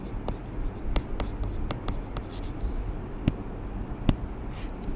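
Stylus writing on a tablet: irregular light taps and scratches of the pen tip on the surface as a word is handwritten.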